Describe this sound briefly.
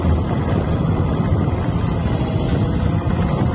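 Multirotor drone's electric motors and propellers whirring steadily, heard close from the camera mounted on the drone, with a hiss over it and a motor pitch that wavers a little as it flies.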